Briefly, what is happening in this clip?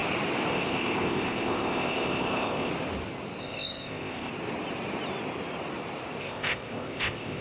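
Steady hiss of surf washing on a beach.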